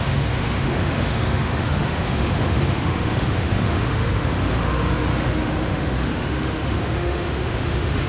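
Street traffic, mostly motor scooters with some cars, running past as a steady rumble with no single vehicle standing out.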